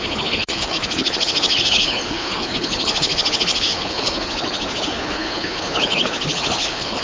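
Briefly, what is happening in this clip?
Insects chirring: several overlapping high-pitched, rapidly pulsing trills, some starting and stopping, over a faint steady background hiss.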